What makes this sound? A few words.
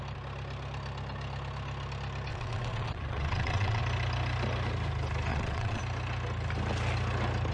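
engine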